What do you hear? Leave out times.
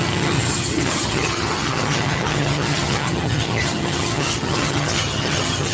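Container freight train's flat wagons rolling past close by: a loud, steady rolling noise with the clickety-clack of the wheels over the rail joints and points.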